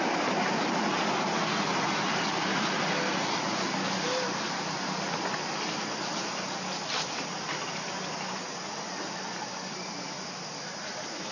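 Steady, rushing outdoor background noise that slowly fades, with a few faint clicks.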